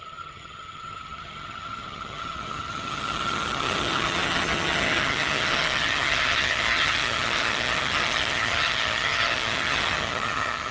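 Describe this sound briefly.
RRX Siemens Desiro HC double-deck electric multiple unit passing.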